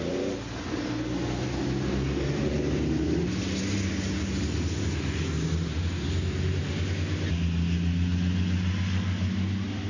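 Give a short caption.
Diesel engines of racing trucks running at speed as several pass through a wet corner, pitch rising and falling, with the hiss of tyre spray off the soaked track.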